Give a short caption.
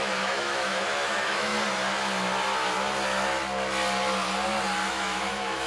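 Two-wheel-drive pulling truck's engine running flat out under load while dragging the weight sled.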